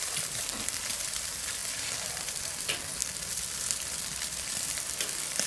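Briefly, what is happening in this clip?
Meat and red pepper pieces sizzling and crackling on the grate of a charcoal Weber kettle grill, with a few light clicks of metal tongs against the grate as the pieces are turned.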